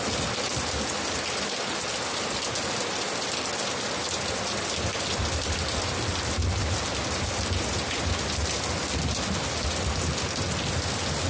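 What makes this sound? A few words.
rain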